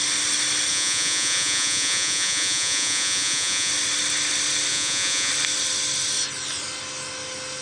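TIG welding arc from a Vevor 210A inverter welder on steel plate: a steady hiss with a high whine that dies away about six seconds in, leaving a quieter hum.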